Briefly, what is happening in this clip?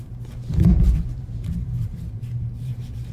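Basketball trading cards being flipped and slid through by hand: soft rustling and light flicks of card stock.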